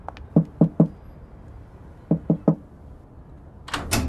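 Knocking on a flat's front security door: two sets of three quick knocks, the second set about a second and a half after the first.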